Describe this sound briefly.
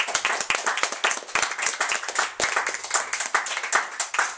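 Audience applauding.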